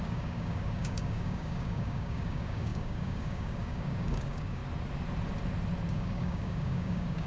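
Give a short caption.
Steady low rumble on a Boeing 737-800 flight deck after landing, with a few faint clicks.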